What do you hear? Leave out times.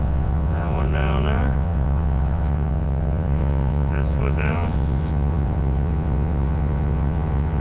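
Truck's diesel engine running steadily at raised RPM, with the PTO engaged to drive the crane's hydraulics.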